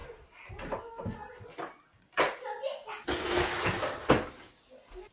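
A young child's high voice babbling without clear words, with a few sharp knocks as a small wooden table and chair are set down on the floor.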